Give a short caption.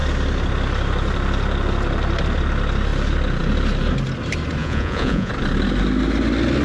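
Heavy diesel semi-truck engine running with a steady low rumble as the rig pulls away with an oversize load.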